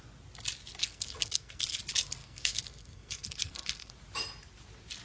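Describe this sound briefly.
A kitten's paws and claws scuffling and scratching on a carpeted cat tree as it bats at a string toy: scattered soft clicks and scrapes throughout.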